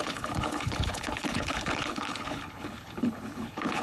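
Irregular light knocks and clicks as a paddle and bamboo pole work against a wooden canoe, a few strokes a second with no steady rhythm.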